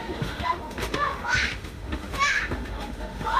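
Children's voices and chatter, with two high, excited calls about one and a half and two and a half seconds in.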